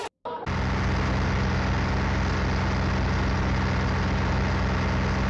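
An engine idling steadily and loudly, with a dense steady hiss over it.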